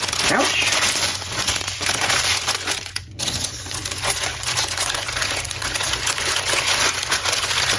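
Small zip-lock plastic bags of diamond-painting drills and rhinestones crinkling and crackling as they are handled and slid back into a clear plastic pouch, with a short break about three seconds in.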